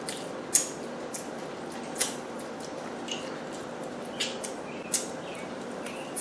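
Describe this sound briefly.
Close-miked eating sounds of lobster: wet clicks and smacks of the mouth chewing the meat, with the shell being picked apart by hand.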